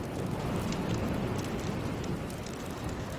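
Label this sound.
noise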